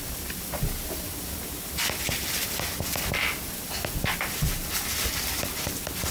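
Irregular light taps and slaps of a baby's hands and knees on a wooden floor as she crawls, with quiet stretches between.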